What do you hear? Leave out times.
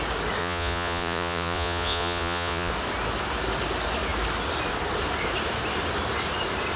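Nature ambience: small birds chirping now and then.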